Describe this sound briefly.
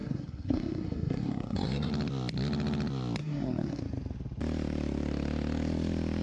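Yamaha Raptor 700R quad's single-cylinder four-stroke engine revving up and down under throttle as it is ridden and drifted through snow.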